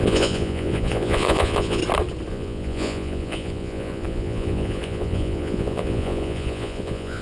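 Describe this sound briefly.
Mountain bike rolling fast over a dirt singletrack: a steady rumble of tyres on dirt and wind, broken by irregular sharp rattles and knocks from the bike as it hits roots and bumps.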